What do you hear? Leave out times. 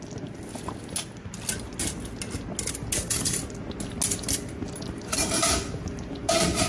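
Metal steamer basket clinking and scraping against the pan as steamed carrot chunks are tipped and knocked out of it into the curry. A run of scattered clinks and clatters.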